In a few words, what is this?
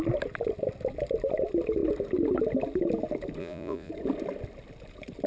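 underwater bubbles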